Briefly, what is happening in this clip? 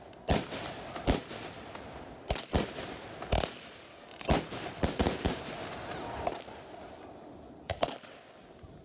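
Consumer aerial fireworks going off.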